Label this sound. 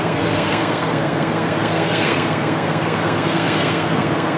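squeegee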